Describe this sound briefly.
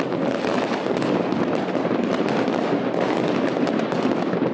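Many fireworks and firecrackers going off at once in a dense, continuous crackle of bangs and pops.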